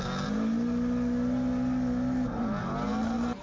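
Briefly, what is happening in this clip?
Nissan S13's turbocharged SR20DET four-cylinder revving hard.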